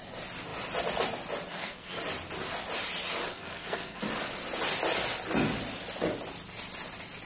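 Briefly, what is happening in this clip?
Rustling and crinkling of a cardboard box and plastic wrap, with scattered light knocks, as a hairdryer is pulled out of its packaging.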